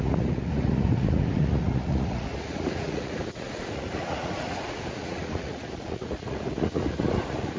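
Surf breaking and washing up a sandy beach, mixed with strong wind buffeting the microphone as a low rumble. The rumble is heaviest for the first two or three seconds, eases in the middle and builds again near the end.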